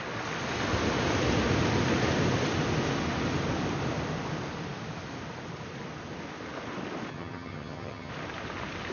Small hidden rocky cove. The sound of the sea and the sound of the rocks being dragged.